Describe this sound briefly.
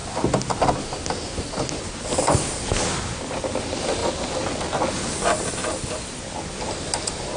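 Screwdriver turning and tightening the motor-cable terminal screws on an Invertek Optidrive E2 drive, with small clicks and ticks of metal on metal and handling of the wires.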